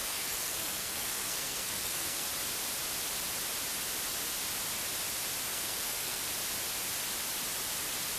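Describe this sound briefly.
Loud, steady white-noise static hiss, strongest in the highs.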